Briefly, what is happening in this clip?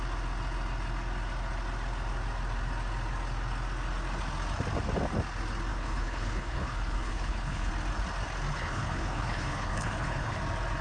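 McCormick MC120 tractor's six-cylinder diesel engine idling steadily, heard from inside the cab.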